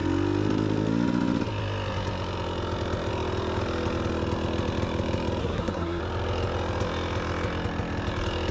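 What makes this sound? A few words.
dirt bike engine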